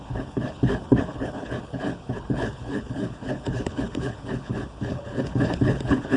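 Pencil scratching on drawing paper in quick, short repeated strokes, a few a second.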